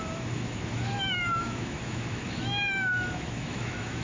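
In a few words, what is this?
cat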